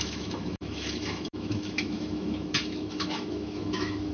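Steel kitchen utensils clinking and scraping, a slotted ladle against a steel plate, over a steady low hum. The sound drops out briefly twice at edit cuts.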